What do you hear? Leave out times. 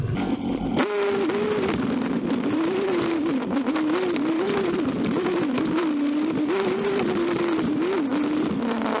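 Quad bike (ATV) engine heard through a waterproof camera housing.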